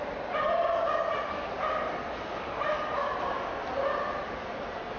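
A dog whining in a series of short, high-pitched drawn-out notes, about half a dozen over some four seconds, over the steady murmur of a crowded hall.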